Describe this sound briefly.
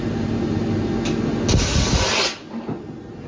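Steady hum of a Cincinnati CFV-1300 vertical machining center.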